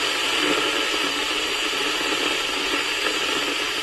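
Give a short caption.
Water heater heating water towards the boil.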